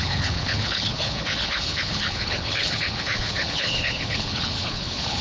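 A dog panting quickly, about four to five short breaths a second, dying away about two-thirds of the way through.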